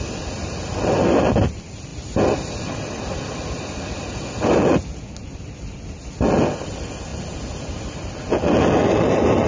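Valtock 2000 automatic alcohol blow lamp burning, its blue jet flame giving a steady hiss. Five louder rushes break through it, some brief and two lasting over half a second, the longest near the end.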